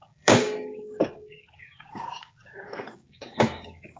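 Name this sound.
scooter engine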